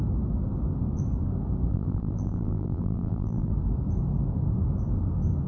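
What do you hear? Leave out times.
Outdoor background.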